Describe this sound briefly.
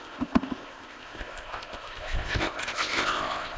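Stream water rushing steadily through an aluminium gold sluice box. Several spells of scraping and splashing come through it as gravel is scooped out of a bucket with a hand scoop and fed into the sluice.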